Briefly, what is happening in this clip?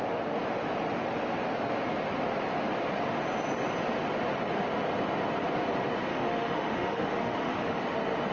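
JR East E5 series Shinkansen train pulling slowly into the platform: a steady, loud rush of running noise, with a couple of faint tones slowly falling in pitch as it slows.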